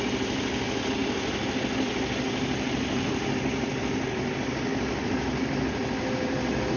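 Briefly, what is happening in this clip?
An engine running steadily at idle, a constant low drone.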